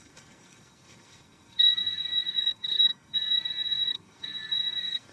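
Handheld metal-detector pinpointer sounding a steady high-pitched alarm tone while held against a clod of soil, signalling metal inside it: a square iron nail. The tone starts about two seconds in and sounds four times, the second only briefly, with short breaks between.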